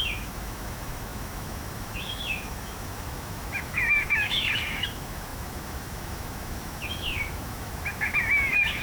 Roche Merveilleuse, Réunion - Merle de lîle de la Réunion.
Merle de la Réunion.
Les piafs de l'île de la Réunion ont eu un heureux événement, d'un coup les humains se sont arrêté d'envahir la forêt avec des marmailles hurlants, on arrêté de se promener en ULM et en hélico, depuis le 19 mars 2020 c'est calme même quand il fait beau, et depuis des années on n'avait pas pu faire l'expérience du beau temps, ciel bleu + soleil en même temps que les chants d'oiseaux. Mais les oiseaux ne sont pas si actifs que cela, ils n'ont pas encore repris l'habitude d'exploiter cette partie de la journée pour leur communications longue distance.